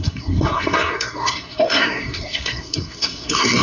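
Scattered light metallic clinks and taps of steel cookware, then near the end a steel ladle stirring and scraping in a steel cooking pot, a busy clatter.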